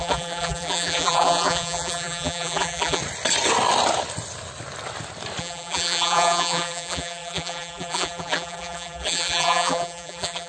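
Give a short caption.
A metal ladle stirring and scraping quail pieces and masala around a clay cooking pot.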